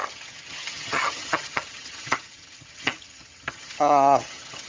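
Diced onions sizzling in oil in a nonstick frying pan, stirred with a wooden spoon that scrapes and taps against the pan several times. A brief voiced sound cuts in about four seconds in.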